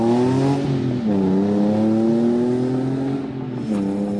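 Nissan 370Z's 3.7-litre V6 through a Flashark catback exhaust, accelerating away and shifting up twice, about a second in and near the end. Each shift drops the engine note, which then climbs again.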